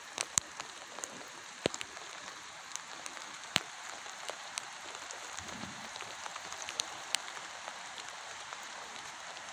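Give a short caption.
Steady rain falling, an even hiss with scattered sharp ticks of single drops landing close by.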